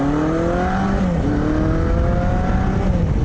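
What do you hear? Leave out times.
1983 Suzuki GS1100E's air-cooled inline-four engine pulling away under acceleration. Its pitch rises steadily.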